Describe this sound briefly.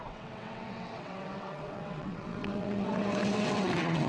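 World Rally Car engine running hard at high revs, its pitch wavering and climbing.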